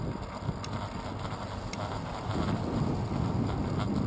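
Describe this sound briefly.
Wind buffeting the microphone of a camera on a moving bicycle's handlebars: a loud, low rumbling noise that swells and eases in gusts.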